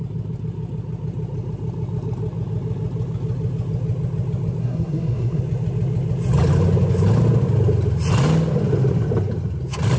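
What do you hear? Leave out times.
A 5.3 L LM7 V8 engine from a 2007 Chevy Silverado idles steadily.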